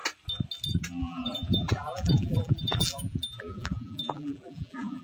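Light metallic clinking and jingling, with brief ringing tones. Low rumbling and thumping runs through the middle of the stretch.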